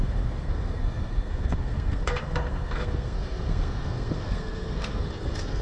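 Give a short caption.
Steady low rumble of wind on the microphone high up an aerial ladder, with a few sharp knocks and clinks as boots and gear strike the metal rungs during the climb.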